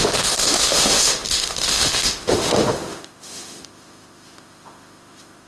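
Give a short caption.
Foil trading-card packs from a Panini Prizm hobby box crinkling and being torn open, as the packs are taken from the box and one is ripped apart.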